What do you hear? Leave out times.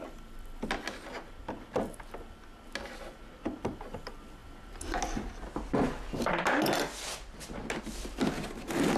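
Light clicks and ticks of a soldering iron and solder wire against the lead came joints of a stained-glass panel.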